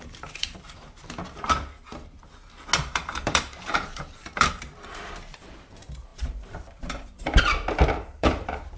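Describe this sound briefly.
Clicks, knocks and rattles of plastic and metal parts as a mobility scooter is put back together after a control box swap.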